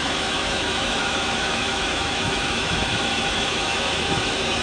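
LNER A4 Pacific steam locomotive Sir Nigel Gresley standing in steam, with a loud, steady hiss of steam escaping at the front of the engine.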